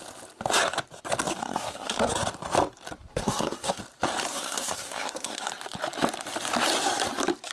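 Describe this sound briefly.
Sealed Panini Select trading-card box being torn open and its foil card packs crinkling as they are pulled out and handled.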